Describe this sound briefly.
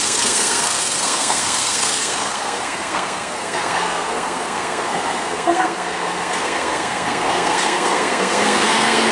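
A diesel train moving through the station, a steady rumble of engine and wheels on rail.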